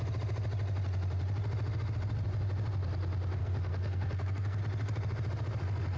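Motorcycle engine running at low speed with a steady, rapid, low throb.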